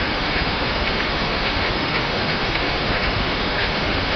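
Dugena pendulum wall clock ticking steadily, with faint, evenly spaced ticks over background hiss.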